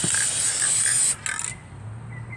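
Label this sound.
spray can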